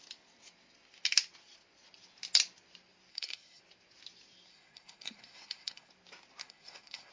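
A few sharp clicks and taps as a metal dumpling press and plastic dumpling moulds are handled on a worktop, with smaller ticks near the end. A faint steady hum sits underneath.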